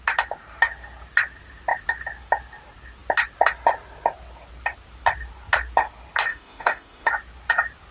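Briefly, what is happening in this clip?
A spatula clicking and scraping against a glass teapot as wet spent black tea leaves are scooped out onto a metal tray.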